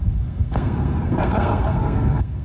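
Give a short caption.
Natural-gas automated side-loader garbage truck running with a low rumble while its arm lifts a green yard-waste cart and tips it into the hopper.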